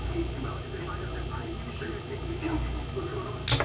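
Remington 870 trigger group with its stock trigger spring, squeezed slowly. After a quiet stretch, a single sharp metallic snap comes near the end as the trigger breaks and the hammer falls, at about a three-and-a-half-pound pull.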